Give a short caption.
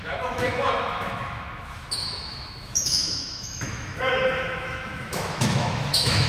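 A basketball bouncing several times on a hardwood gym floor, with players' voices calling out indistinctly, echoing in a large gym.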